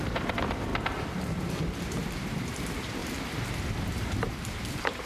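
Rain falling with a steady low rumble like thunder underneath, and scattered sharp ticks of drops.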